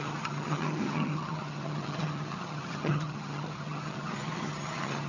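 Room tone with a steady low hum and faint rustling, broken by one sharp knock about three seconds in.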